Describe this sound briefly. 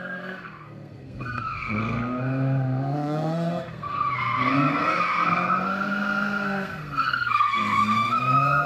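A pickup truck spinning in circles on a tarmac skid pan.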